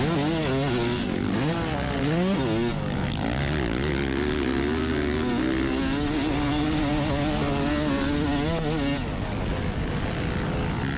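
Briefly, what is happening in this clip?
Yamaha YZ250 single-cylinder two-stroke motocross engine being ridden hard, its pitch climbing and dropping again and again with throttle and gear changes.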